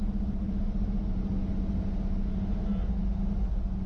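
Cammed Chevy C10 truck's engine and exhaust droning steadily at a constant cruising speed, heard from inside the cab as a loud, even low rumble.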